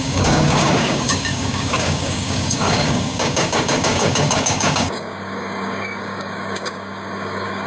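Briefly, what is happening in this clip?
Diesel engines of heavy construction machinery (excavators, a motor grader) running across a string of short clips that change abruptly.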